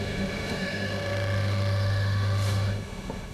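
Steady electrical hum, a low buzz with a string of higher tones above it. It grows a little louder about a second in and cuts off suddenly about two and a half seconds in.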